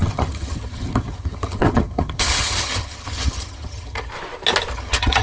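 Handling noise as a boxed air purifier is lifted out of its cardboard box and unwrapped: a sharp knock about two seconds in, a brief rustle of plastic wrapping just after, and a few lighter knocks near the end as it is set down.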